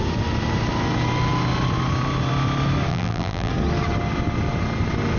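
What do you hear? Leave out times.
Honda Gold Wing sidecar outfit running at highway speed: a steady engine drone mixed with road and wind noise on the onboard microphone.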